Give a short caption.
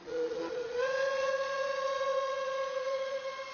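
Geared steam locomotives blowing their steam whistles in turn over a steady steam hiss.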